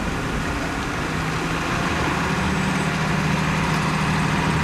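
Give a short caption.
Diesel engine of a Komatsu D31P small bulldozer working under load as it pushes dirt, its pitch rising and falling with the throttle.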